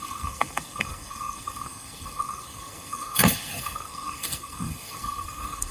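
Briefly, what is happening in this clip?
Insects chirping in a steady pulsing drone in the background, broken by a few sharp knocks.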